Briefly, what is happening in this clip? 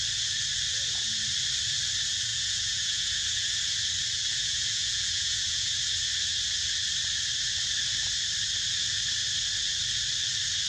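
Steady, high-pitched insect chorus droning without change.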